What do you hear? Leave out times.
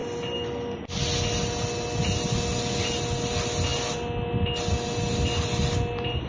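Operating-room sounds during surgery: the steady activation tone of an electrosurgical (cautery) unit, switching off and on a few times as the cautery pencil is used, with a hiss that comes and goes.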